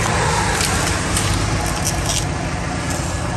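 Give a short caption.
An engine idling steadily with a low hum.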